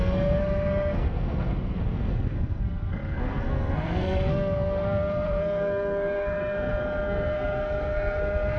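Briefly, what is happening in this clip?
Racing moped's engine heard from the bike itself with heavy wind rush.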